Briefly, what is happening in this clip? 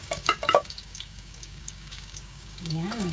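Eggplant omelette sizzling in oil in a frying pan, with many sharp clicks and scrapes of a utensil working against the pan.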